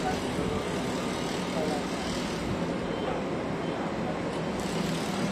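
Steady running of vehicle engines and street traffic, with faint, indistinct voices.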